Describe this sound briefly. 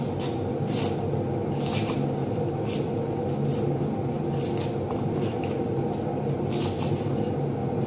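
Dry red onion skins crackling and rustling as they are peeled off by gloved hands and dropped onto a pile of loose skins. The crackles come irregularly, over a steady low hum.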